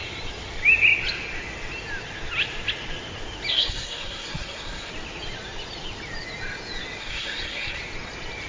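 Birdsong: several birds chirping with quick rising and falling calls that overlap, with a lower steady note coming in near the end.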